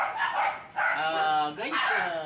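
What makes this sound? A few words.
man's voice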